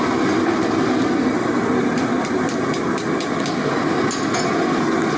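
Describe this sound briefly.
Gas stove burner burning with a steady rush under a large aluminium pot of boiling fish curry.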